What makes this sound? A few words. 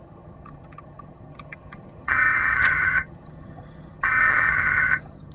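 alarm beep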